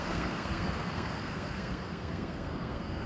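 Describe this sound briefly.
Ocean surf breaking and washing up the beach: a steady rushing noise with no distinct separate events.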